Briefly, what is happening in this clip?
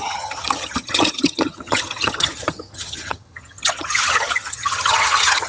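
Hands sloshing and scooping through shallow muddy water, with trickling and small splashes as water and mud are stirred.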